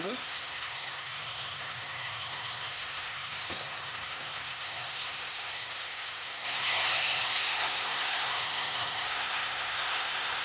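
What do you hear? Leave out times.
Chopped banana flower frying in hot oil in a steel pot.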